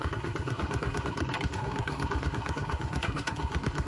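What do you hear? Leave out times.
Two-wheel walking tractor's single-cylinder diesel engine chugging steadily under load while ploughing a wet paddy.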